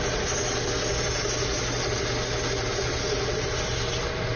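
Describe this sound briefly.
Variable-speed mini lathe running steadily with a motor hum while sandpaper is held against a spinning cherry-pit and resin pen blank, giving an even rubbing hiss.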